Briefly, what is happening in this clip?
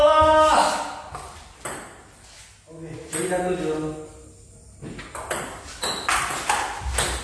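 Table tennis ball clicking off paddles and the table in quick back-and-forth rallies.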